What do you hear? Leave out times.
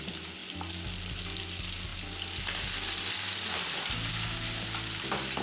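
Pork belly pieces sizzling and frying in sesame oil in a nonstick frying pan, stirred with a wooden spoon that clicks and scrapes now and then.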